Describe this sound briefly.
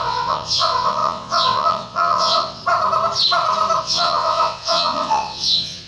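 Partridge of the chukar kind calling: two long bouts of fast rhythmic clucking notes.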